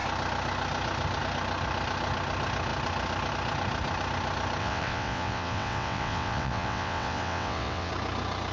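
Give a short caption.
Tractor engine idling.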